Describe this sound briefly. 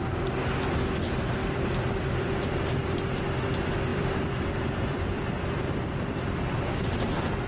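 Minibus engine and road noise heard from inside the moving cabin.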